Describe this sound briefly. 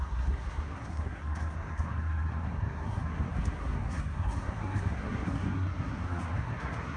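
Steady background road-traffic noise, with an uneven low rumble and a few faint clicks.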